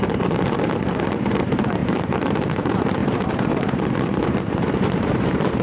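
Fireworks display going off in a continuous barrage: a dense low rumble of shell bursts, with many sharp crackles through it, and wind buffeting the microphone.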